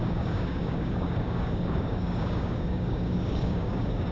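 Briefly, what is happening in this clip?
Jet ski engine running under way, its pitch stepping up and down now and then, with heavy wind buffeting the microphone.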